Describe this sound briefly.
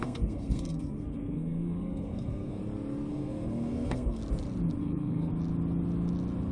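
BMW 325tds's 2.5-litre turbodiesel straight-six, heard from inside the cabin, accelerating hard through the gears.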